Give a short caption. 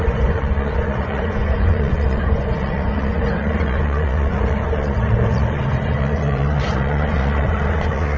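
An engine running steadily, a continuous drone with a low rumble.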